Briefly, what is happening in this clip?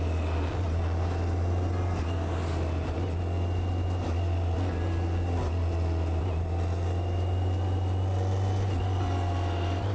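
BMW K1100LT motorcycle's inline-four engine running at road speed, a steady hum whose pitch rises and falls a little as the throttle changes.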